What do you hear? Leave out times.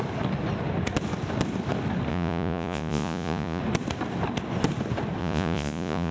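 Aerial fireworks display by Pirotecnia Valenciana: a dense, unbroken barrage of shell bursts and crackling.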